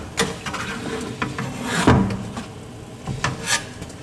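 A spatula scraping and knocking against a metal pan as fried fritters are pushed around in cinnamon sugar, with a few sharp taps and one loud knock about two seconds in.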